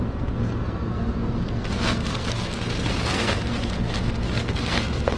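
Clear plastic shipping bag crinkling and rustling as it is pulled off a potted blueberry bush, starting about two seconds in. A steady low hum runs underneath.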